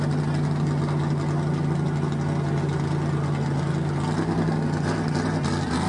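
Stock car V8 engine idling steadily on pit road. Near the end an engine note rises and falls.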